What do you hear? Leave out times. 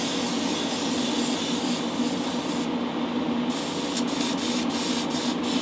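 Airbrush spraying silver paint onto a diecast car body: a continuous hiss of air and paint, dropping out briefly a few times where the trigger is eased off, over a steady low hum.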